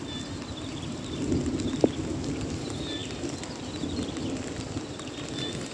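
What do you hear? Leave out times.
Light rain falling outdoors: a faint, steady hiss with scattered high chirps and a few sharp ticks.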